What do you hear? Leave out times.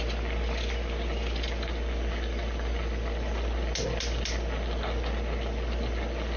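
Steady low hum and hiss of pots cooking on a gas stove, with scattered light clicks as a knife cuts chunks off a white onion held in the hand and drops them into a pot.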